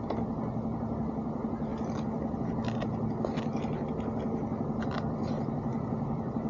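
Scattered light clicks and scrapes of hands working a lure and hook free of a trout in a rubber landing net, over a steady low hum.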